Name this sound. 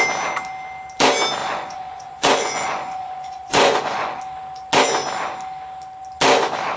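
pistol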